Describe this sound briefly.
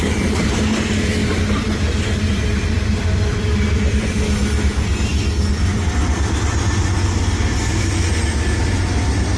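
Freight cars rolling past close by: steel wheels running on the rail with a steady rumble and a rapid clatter over the joints, and high wheel squeal coming and going at times.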